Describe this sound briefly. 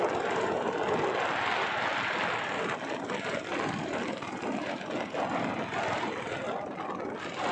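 A vehicle driving along a paved mountain road: steady engine and road noise.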